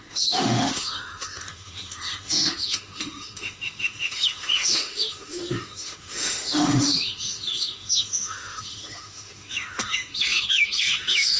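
Small birds chirping and twittering in quick, repeated high calls, with a few louder, fuller sounds about half a second in and again around six and a half seconds in.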